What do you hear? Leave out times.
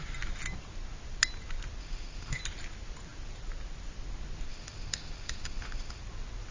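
Metal climbing gear (carabiners and protection racked on a harness) clinking and jangling in irregular bursts of sharp clinks as a climber moves up a crack.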